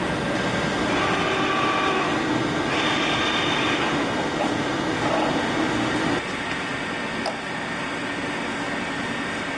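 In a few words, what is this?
milling machine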